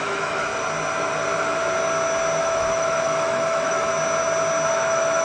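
Canister vacuum cleaner running steadily on carpet: a constant rushing suction noise with a steady high whine from the motor.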